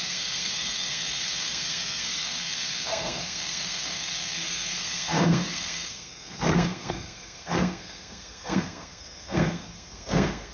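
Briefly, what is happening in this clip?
BR Standard Class 2MT 2-6-0 steam locomotive pulling away from a stand.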